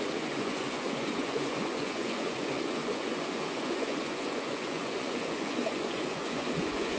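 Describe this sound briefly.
A river flowing: a steady, unbroken rush of water.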